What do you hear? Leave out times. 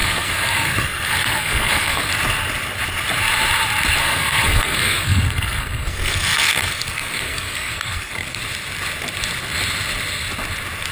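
Windsurf board and rig sailing over choppy water: a steady rush of wind and water.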